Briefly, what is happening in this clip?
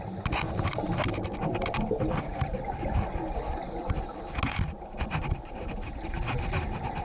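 Underwater sound picked up through a GoPro's waterproof housing: a muffled water rumble with repeated knocks, clicks and scrapes as an octopus grips and tugs at the camera with its arms.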